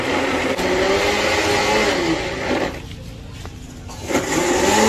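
Electric blender running on a fruit shake, its motor pitch sagging and rising as the load changes; it eases off about three seconds in and picks up again a second later.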